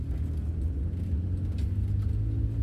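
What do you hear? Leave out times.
Volkswagen Kombi camper van driving along, its engine and road noise a steady low rumble.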